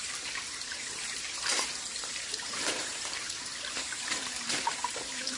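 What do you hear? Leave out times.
Machete blade chopping and knocking at a clump of freshly dug roots.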